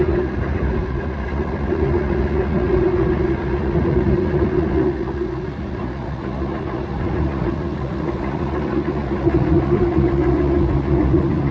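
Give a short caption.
Tour boat's engine running steadily while cruising.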